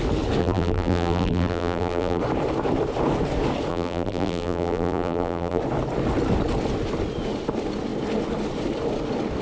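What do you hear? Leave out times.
Wind on the microphone mixed with the rolling and rattling of a fat bike on the move.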